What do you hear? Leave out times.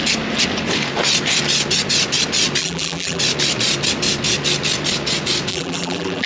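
Aerosol can of Rust-oleum filler primer hissing as it is sprayed onto bare steel in quick sweeping passes, with a few short breaks between passes.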